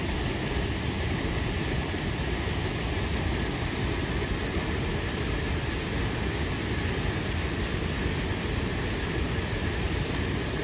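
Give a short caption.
Tahquamenon Falls' Upper Falls: a broad sheet of river water pouring over the ledge, making a steady, unbroken rushing noise heaviest in the low end.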